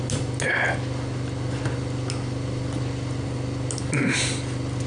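A few sharp clicks and faint taps from the parts of a die-cast and plastic toy robot figure being handled and pressed together, mostly in the first second. A short vocal sound comes just under a second in and another about four seconds in, over a steady low electrical hum.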